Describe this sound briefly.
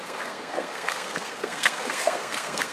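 Shallow river water running and rippling over rocks, with many small, irregular splashes and ticks of water.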